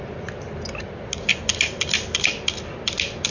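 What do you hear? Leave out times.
A clear plastic jar of dog treats being nosed and pushed along the floor by a Pomeranian.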